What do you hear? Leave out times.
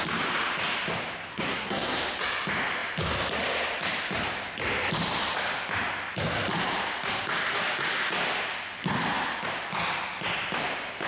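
Tap shoes' metal taps striking a hard floor in quick, continuous rhythmic patterns: a tap combination of flaps, ball changes, stamps and essences. Light toe taps are mixed with heavier stamps.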